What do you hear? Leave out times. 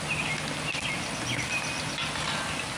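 Rice kibbeh deep-frying in hot oil in a cast-iron pan.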